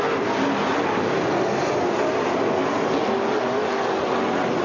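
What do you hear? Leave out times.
Dirt-track modified race cars running on the oval: the loud, steady sound of several engines blending together, with no single pass standing out.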